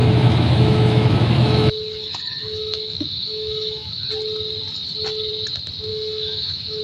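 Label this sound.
traffic, crickets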